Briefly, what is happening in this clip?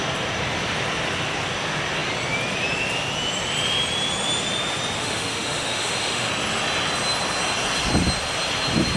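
Airbus A330-200 airliner taxiing.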